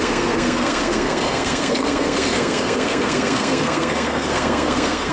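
Steady, even rumble and hiss of the ambient noise in an underground shopping arcade.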